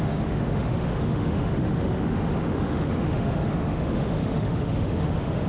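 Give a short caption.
Cessna A185F's engine and propeller running steadily in flight, mixed with heavy wind rush on a microphone mounted outside the aircraft in the slipstream.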